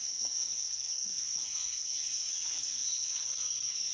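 Chorus of many farmed crickets chirping together in their breeding box. It is a steady, high-pitched trill that does not let up.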